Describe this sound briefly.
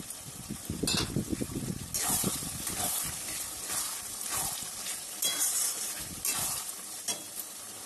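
Long metal spatula stirring and scraping in a metal wok (kadai) of frying chili chicken masala: a steady sizzle.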